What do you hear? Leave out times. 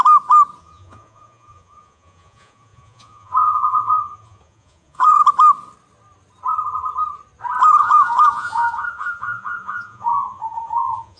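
Zebra dove (perkutut) singing.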